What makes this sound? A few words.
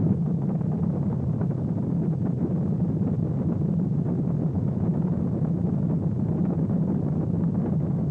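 rumble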